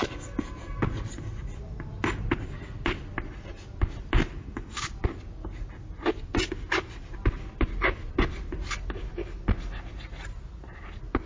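Chalk writing on a blackboard: a string of short, irregular taps and scratches as letters are written, thinning out near the end.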